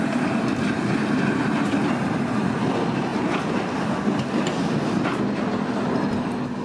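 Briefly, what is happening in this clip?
Low-floor electric city tram passing close by on street track.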